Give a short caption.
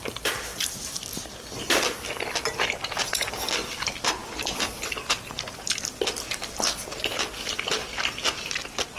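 Close-miked eating: chewing and mouth sounds, with chopsticks clicking against bowls and dishes.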